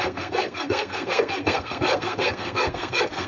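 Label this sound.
saw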